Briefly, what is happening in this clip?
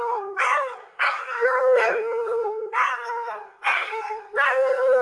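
German Shepherd puppy howling: several long notes that slowly fall in pitch, broken up by many short yips and yelps between them.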